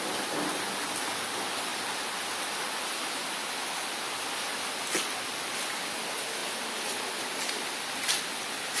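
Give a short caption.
Shallow woodland stream rushing steadily over stones.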